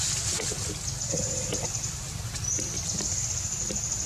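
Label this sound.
ambience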